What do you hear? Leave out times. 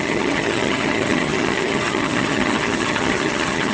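Food processor motor running.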